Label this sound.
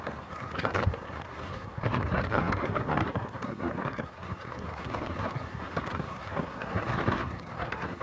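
vehicle wind noise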